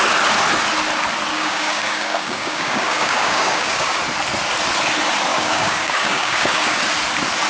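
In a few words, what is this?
waves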